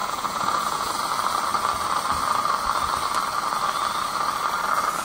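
Steady hissing whine from a surgical implant drill running with suction, as a 7 mm guided drill with a 2 mm stopper bores the implant site to a 5 mm depth.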